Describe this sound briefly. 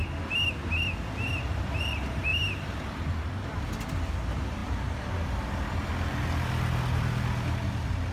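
Traffic officer's whistle blown in runs of five or six short, quick blasts, several times over, against the steady rumble of cars and vans crossing the intersection.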